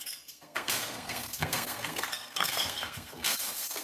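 A rapid series of crashes and bangs as things in a room are smashed, with glass clinking and breaking and short ringing after some of the hits.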